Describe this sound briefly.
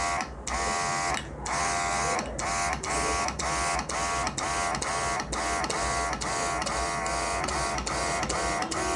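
Small electric motor of a cordless portable airbrush compressor running with a steady whine and a hiss of air through the airbrush.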